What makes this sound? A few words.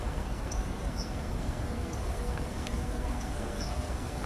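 bird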